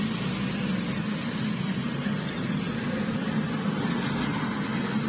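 Steady car and street traffic noise picked up by a phone inside a vehicle, with a low hum running underneath that grows a little stronger near the end.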